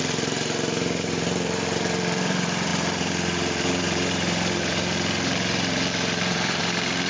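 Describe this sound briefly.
A 1960s Goodall rotary push mower's 3 HP Briggs & Stratton four-stroke engine running steadily under load while cutting grass.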